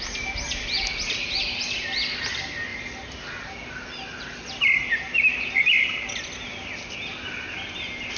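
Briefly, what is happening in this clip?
Birds chirping in three short bouts of quick rising and falling calls over a steady faint outdoor background.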